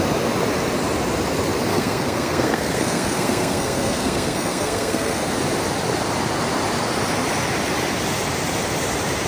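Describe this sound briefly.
River whitewater rapids rushing steadily, an even wash of water noise.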